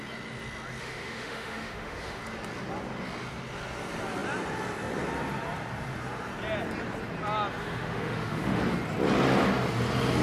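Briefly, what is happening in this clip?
Motorcycle engine passing close by.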